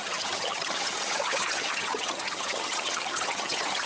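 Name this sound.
kayak on water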